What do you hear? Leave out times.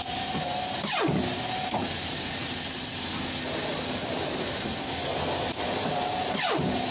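Hydraulic paper guillotine cutter running, its hydraulic system humming steadily.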